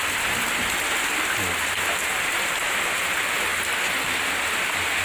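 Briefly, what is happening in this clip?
Heavy rain falling steadily, an even hiss.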